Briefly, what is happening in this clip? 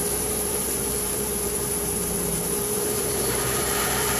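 A wood-milling saw running steadily with a constant hum.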